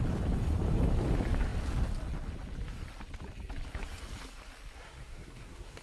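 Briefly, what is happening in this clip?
Wind rushing over an action camera's microphone during a fast mountain-bike descent on a dirt trail, with the tyres rumbling over dirt and dry leaves and a few clicks and knocks from the bike.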